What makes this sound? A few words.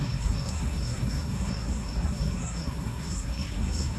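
cricket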